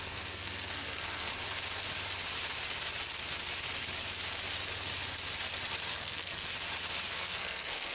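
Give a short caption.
Heavy rain pounding on a moving car and its windshield, with tyre spray hissing off a flooded road.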